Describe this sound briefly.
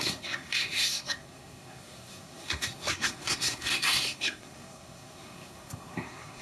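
Kitchen knife sawing through the tough, woody flesh of a dryad's saddle mushroom (Polyporus squamosus) and scraping on a wooden chopping board. It comes in three runs of quick back-and-forth strokes.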